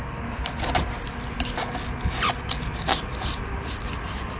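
Fillet knife scraping and crackling through a tripletail's scaly skin as it cuts in behind the head and along the side: short, irregular scratches and clicks.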